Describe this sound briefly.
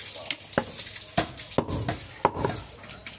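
Butcher's cleaver knocking and clinking against a wooden chopping block while cutting goat meat, in irregular sharp strokes.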